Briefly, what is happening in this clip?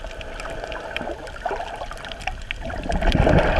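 Muffled underwater water noise as heard by a submerged camera, with scattered short low knocks and clicks.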